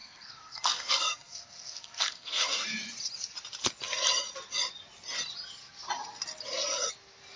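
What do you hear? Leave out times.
Large knife slicing goat liver into cubes on a wooden chopping block.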